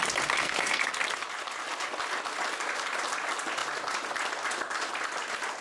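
Audience applauding, loudest in the first second, then settling into steady clapping.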